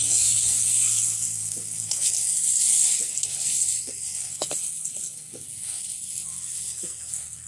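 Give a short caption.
Oil sizzling as starfruit slices fry in an iron kadai.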